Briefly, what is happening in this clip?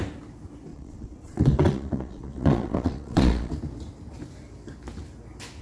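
Dishwasher's corrugated plastic drain hose being snaked back through its plastic base frame by hand.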